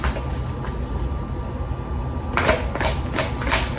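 A tarot deck being shuffled by hand, the cards clicking and slapping against each other. It is quiet briefly after a couple of clicks at the start, then a quick run of clicks begins about two and a half seconds in.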